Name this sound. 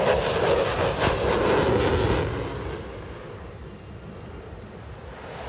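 jet aircraft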